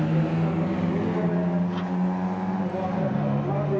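Škoda Favorit rally car's four-cylinder engine held at steady high revs through a corner. Just after three seconds in, its note drops to a lower pitch.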